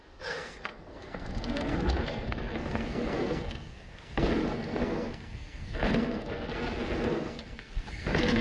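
Wind rushing over a bike-mounted camera's microphone and mountain bike tyres rolling over a wooden ramp and dirt trail, a rough rumbling noise that swells in several surges with speed over the jumps, cutting off suddenly near the end.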